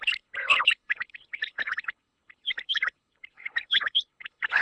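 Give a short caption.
Common quail calling: a rapid, irregular run of short high chirps, mixed with harsher, raspier calls.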